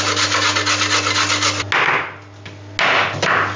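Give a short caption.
Knife chopping vegetables on a plastic chopping mat.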